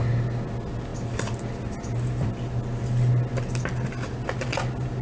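Cardboard hockey cards being handled and laid down one by one on a desk mat: a few faint, scattered clicks and taps over a low steady hum.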